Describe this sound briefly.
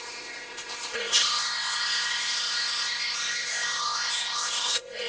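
Woodworking machines cutting hardwood in quick succession. First a band saw resaws a thick plank with a steady hiss.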